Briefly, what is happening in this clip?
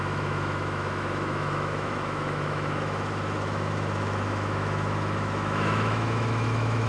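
Steady engine sound like a diesel tractor running under light load.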